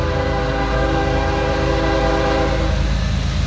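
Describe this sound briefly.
Norfolk Southern freight train's diesel locomotives approaching with a low engine rumble, the lead unit sounding its multi-chime air horn in two long blasts, a short one and a final long one, the grade-crossing signal. After the last blast the empty ethanol tank cars roll past with steady wheel-on-rail noise.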